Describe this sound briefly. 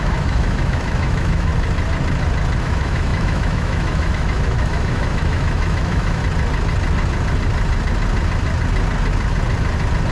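Car engine and tyres on a wet road, a steady low rumble as the car creeps along in slow traffic.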